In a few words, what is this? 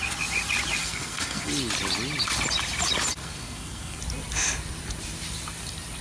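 bird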